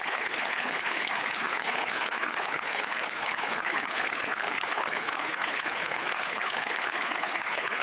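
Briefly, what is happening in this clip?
Audience applauding steadily, a dense clapping that keeps up at an even level.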